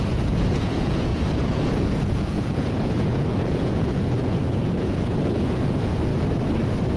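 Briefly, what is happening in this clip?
Sea surf breaking on a sandy beach, mixed with strong wind buffeting the microphone.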